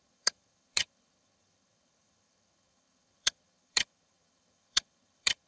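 Computer mouse clicking: six sharp clicks in three pairs, each pair about half a second apart, over faint steady hiss.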